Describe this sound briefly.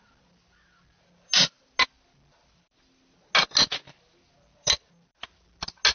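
Wooden toy building pieces clacking as flat roof slats are laid and shifted on a toy log cabin: about a dozen short, sharp clicks and knocks in small clusters, with silence between.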